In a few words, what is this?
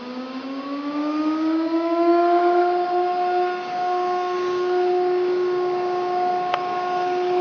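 machine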